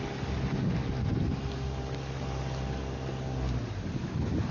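Boat engine running steadily, then cutting out near the end, with wind gusting on the microphone.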